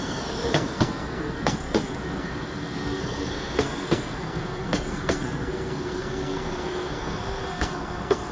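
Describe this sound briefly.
A diesel multiple-unit passenger train passing close by: a steady engine hum under the running rumble, with the wheels clicking sharply over rail joints and points in irregular clusters.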